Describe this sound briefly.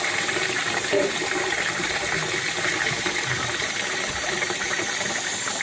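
Water rushing in through a toilet cistern's ball valve as the cistern refills: a steady hiss with a high whistling tone that slowly falls in pitch and grows gradually quieter, with a few small knocks.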